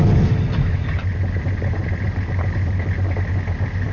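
A tank's main gun firing once, a single sharp blast just after the start, followed by the tank's engine running steadily.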